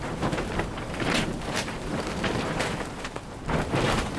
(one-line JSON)
{"title": "Srem, allotments nearby gravel pit, greenhouse", "date": "2009-12-25 19:58:00", "description": "plastic walls of a greenhouse fluttering in strong wind, recorded while standing inside", "latitude": "52.08", "longitude": "16.99", "altitude": "74", "timezone": "Europe/Warsaw"}